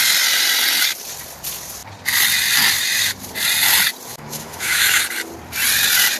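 Sainlogic 6-inch cordless mini chainsaw with a brushless motor, running in repeated short bursts of a second or two as its chain cuts through elm branches. Each burst is a steady, high whine.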